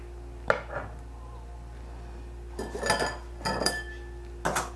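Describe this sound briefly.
A metal spoon clinking and knocking against a stainless steel pot in scattered clusters of knocks, as cooked daikon pieces are lifted out onto a cutting board.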